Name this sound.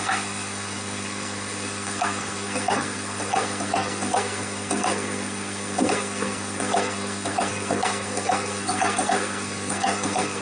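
computer mouse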